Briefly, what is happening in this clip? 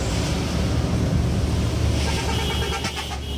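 Bus running at speed on a wet road, heard from the driver's cab: steady engine rumble with the hiss of tyres on water.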